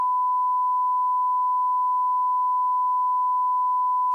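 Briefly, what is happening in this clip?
Steady 1 kHz sine-wave test tone, the continuous reference tone played with test-card colour bars, holding one pitch at a constant level.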